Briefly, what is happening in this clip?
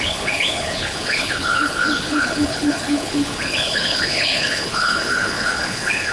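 Forest birds calling and chirping at a distance over a steady high insect whine.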